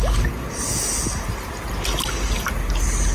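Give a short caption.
Wind buffeting the microphone, with a few splashes and drips from a stand-up paddle dipping into the water.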